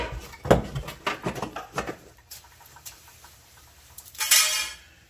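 Light knocks and rattles as a car's fuel tank is pushed and tugged from below while it refuses to drop, followed by a brief scraping rustle near the end.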